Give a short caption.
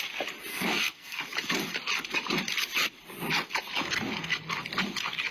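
Giant panda biting and chewing bamboo stalks: a run of irregular crunches and cracks of splitting bamboo.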